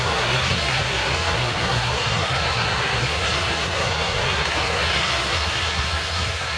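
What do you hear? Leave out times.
Bombardier Dash 8 Q400's two Pratt & Whitney Canada PW150A turboprops running at taxi power: a steady high whine over the low drone of the six-bladed propellers.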